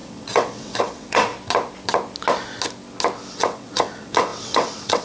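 Chef's knife slicing green onions on a plastic cutting board: steady knocks of the blade on the board, about three a second, starting about half a second in.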